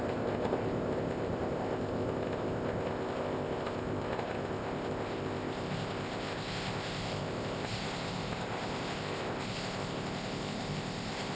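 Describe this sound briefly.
Heavy wind rush over the microphone from a 2001 Suzuki GSX-R 600 sport bike running at high speed on the highway.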